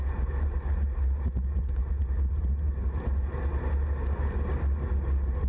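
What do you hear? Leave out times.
Wind buffeting the microphone of a handlebar-mounted camera on a road bike at riding speed: a loud, steady low rumble with a rushing haze above it.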